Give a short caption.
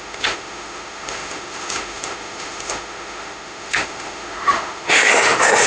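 A person eating rice and curry by hand from a steel plate: faint clicks of fingers mixing food on the plate.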